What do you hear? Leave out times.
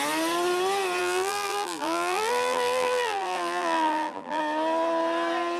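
Kart cross buggies' high-revving motorcycle engines screaming at high rpm, the pitch climbing and falling as they accelerate, shift and lift through corners.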